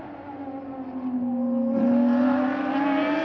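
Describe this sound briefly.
Ferrari FXX Evoluzione's V12 racing engine at speed on track. The pitch sinks.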